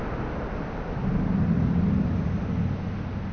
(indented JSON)
{
  "title": "Dinant, Belgium - Charlemagne bridge",
  "date": "2017-09-29 10:35:00",
  "description": "Sound of people driving above, from the inside of the bridge. Its the tallest bridge of Belgium.",
  "latitude": "50.24",
  "longitude": "4.92",
  "altitude": "113",
  "timezone": "Europe/Brussels"
}